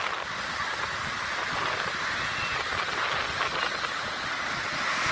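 Ocean surf: waves breaking offshore and washing up over the sand at the shoreline, a steady hiss, with wind buffeting the microphone.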